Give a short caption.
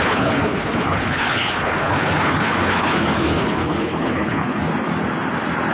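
Steady road traffic noise, a continuous rush of passing vehicles mixed with wind on the microphone.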